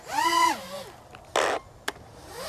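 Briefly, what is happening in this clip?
FPV quadcopter's brushless motors and propellers whining.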